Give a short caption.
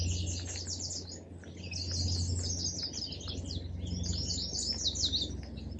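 Songbirds singing in leafy woodland.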